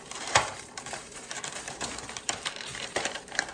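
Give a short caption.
Clear plastic toy packaging being handled and opened: a run of quick clicks and crinkles.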